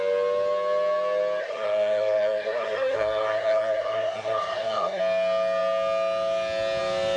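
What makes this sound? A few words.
siren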